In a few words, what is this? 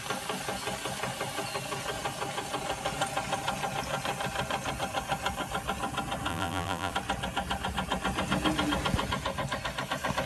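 toy steam engine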